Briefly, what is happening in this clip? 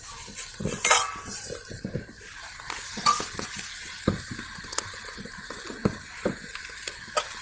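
Chicken sizzling in a steel kadai over a wood fire: a steady hiss with scattered small pops.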